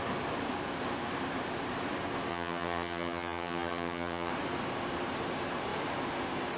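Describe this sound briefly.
XCMG XLZ230K cold recycler at work, its engine and milling rotor making a steady, unbroken drone with a low hum held under it as it chews up and recycles the road surface.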